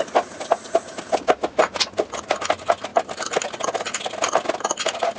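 Chef's knife chopping on a plastic cutting board: quick, irregular taps, several a second, as food is minced.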